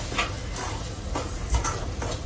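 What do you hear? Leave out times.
A spoon stirring and scraping a thick vegetable mash in a metal pot, over a low sizzle.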